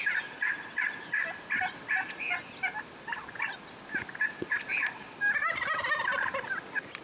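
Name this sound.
turkey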